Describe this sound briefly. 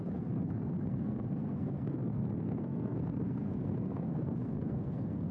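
Steady wind rush buffeting the microphone of a camera on a moving vehicle, a constant low rumble with no distinct events.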